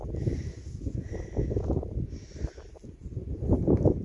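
A Thoroughbred horse walking on soft dirt, its hooves falling in soft, uneven steps over a low steady rumble.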